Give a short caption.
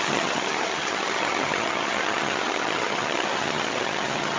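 Ocean surf breaking and washing over a sandstone rock shelf, with wind buffeting the microphone.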